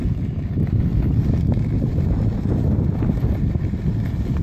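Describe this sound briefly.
Steady low rumble of wind buffeting the microphone on a moving electric unicycle, mixed with the tyre rolling over a gravel path.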